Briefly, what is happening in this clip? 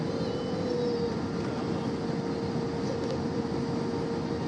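Steady cabin noise of a jet airliner on approach: the engines and the rush of air past the fuselage, with a constant hum.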